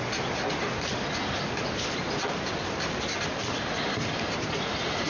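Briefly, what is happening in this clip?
Felt-tip marker writing on a sheet of paper: faint, short, irregular strokes as letters are drawn.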